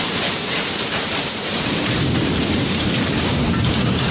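Heavy rain pouring down in a thunderstorm, a steady hiss with scattered sharp ticks of drops striking, and a low rumble building from about two seconds in.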